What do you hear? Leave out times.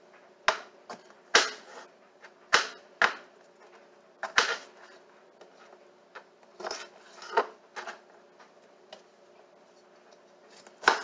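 A kitchen knife chopping fresh broccoli on a plastic cutting board.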